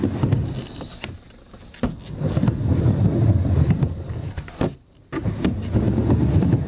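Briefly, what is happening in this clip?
Skateboard wheels rolling on a plywood bank ramp.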